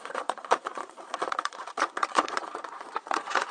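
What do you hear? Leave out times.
Cardboard packaging being handled: irregular scraping, rustling and tapping of cardboard as a toy car's box is opened and its insert slid out.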